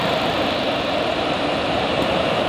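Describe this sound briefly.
Jet airliner engines running on the runway, a loud, steady rushing noise that holds throughout.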